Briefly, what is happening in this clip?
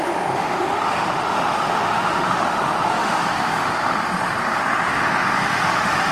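Turbine-powered scale model Bell AH-1 Cobra helicopter running: a steady turbine whine over the rotor noise while it flies low and settles to land.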